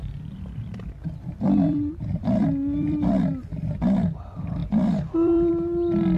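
Leopard's sawing call: about six rough, rasping strokes, one roughly every second, with three longer held, tone-like notes among them.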